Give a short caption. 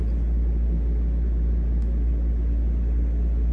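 Steady, unchanging low rumble with a constant hum, from an unseen motor or machine, with a few faint soft clicks.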